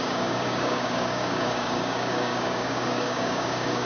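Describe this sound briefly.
Wood-Mizer LT40 portable bandsaw mill running steadily while sawing a log into slabs.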